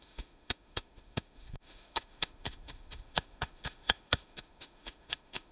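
Dry fallen leaves crackling as a shovel and hoe chop into and turn the pile: a run of sharp crackles, about three or four a second.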